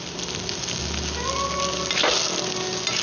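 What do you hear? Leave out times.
Fried rice sizzling on a teppanyaki griddle, with metal spatulas scraping and clicking against the hot plate as it is stirred and chopped. Sharp clicks and short ringing notes come at irregular moments over the steady sizzle.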